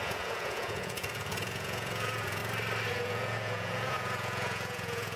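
2009 Jazee Country Clipper SR105 riding mower's 18.5 HP gas engine running at a steady low speed.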